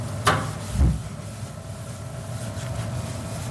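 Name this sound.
hum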